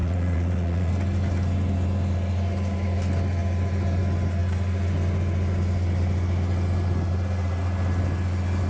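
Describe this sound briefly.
Farmall 656 tractor engine running steadily at a constant speed, a loud, even drone with no change in pitch.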